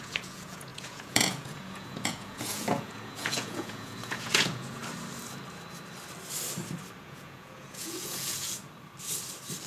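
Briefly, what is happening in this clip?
A sheet of paper being unfolded and handled on a table.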